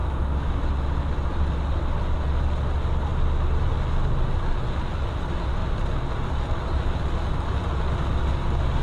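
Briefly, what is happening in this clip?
Steady in-cab driving noise of a road vehicle on a rain-wet highway: a low engine drone with tyre noise.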